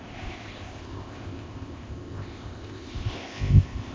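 Wind buffeting the microphone with a steady low rumble, and one brief, much louder low thump near the end.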